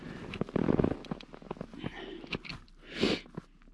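Handling noise from a small plastic battery-powered camping lantern being fitted together: a run of small clicks and crackles, with a short rustle about three seconds in.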